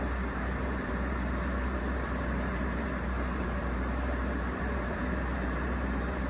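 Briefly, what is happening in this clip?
Steady, loud low drone of an idling train engine, unchanging throughout.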